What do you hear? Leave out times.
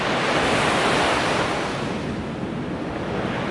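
Ocean surf breaking on a sandy beach.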